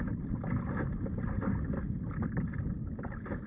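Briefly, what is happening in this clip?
Choppy sea water splashing and slapping against the hull of a Hobie CompassDuo tandem kayak under way, with wind buffeting the microphone. There are frequent short splashes over a continuous low rush of wind and water.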